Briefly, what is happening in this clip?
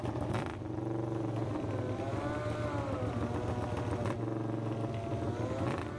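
A loud engine running steadily at idle for most of the time.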